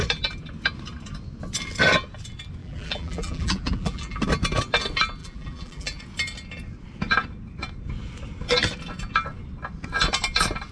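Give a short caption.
Repeated metallic clinking and clanking, sharp knocks with a short ring, from a steel jack stand and its attached chain being handled and set under the car.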